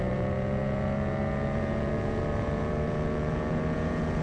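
Yamaha MT-07's parallel-twin engine, fitted with an aftermarket full exhaust system, pulling hard in fourth gear, its pitch rising steadily as the bike accelerates at highway speed, over a steady rush of wind.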